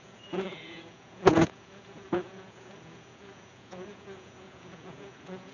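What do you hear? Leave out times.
Yellow jackets buzzing around a phone's microphone in a steady hum.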